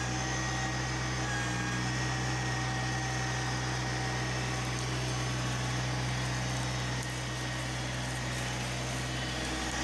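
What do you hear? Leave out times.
LS MT125 compact tractor's small three-cylinder diesel engine running steadily under load while the front-loader grapple lifts a bundle of brush and the tractor drives off with it.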